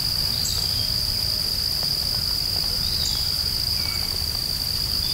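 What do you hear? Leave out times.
Summer evening insect chorus: one continuous high, even trill, with scattered short high chirps over it and a faint low rumble beneath.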